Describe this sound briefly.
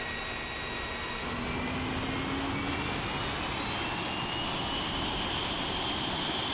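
Westinghouse J34 turbojet engine running on a test stand: a steady high whine over jet roar at idle.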